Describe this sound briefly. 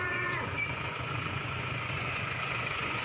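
Vehicle engines running steadily.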